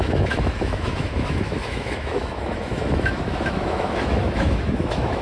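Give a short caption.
Freight train cars (covered hoppers and tank cars) rolling past: a steady rumble with wheels clacking over rail joints.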